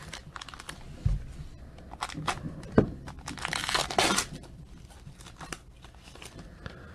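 A foil wrapper on a pack of 2020 Panini Chronicles baseball cards being torn open and crinkled, faint, with scattered crackles and a louder tearing stretch about three and a half seconds in.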